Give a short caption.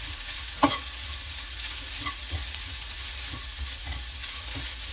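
Grated coconut sautéing with a steady light sizzle in a nonstick frying pan, stirred with a steel spoon. The spoon scrapes the pan and gives a few sharp clinks against it.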